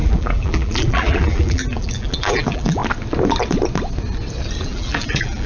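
Close-miked wet mouth sounds of eating chocolate-covered potato chips: chewing and lip smacks, heard as a run of sharp wet clicks at an uneven pace.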